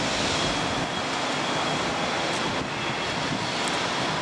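Steady noise of vehicles on the street, with a faint steady high whine above it.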